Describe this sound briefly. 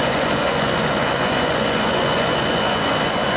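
MBB Bo 105 helicopter running on the ground with its rotors turning, ready for take-off.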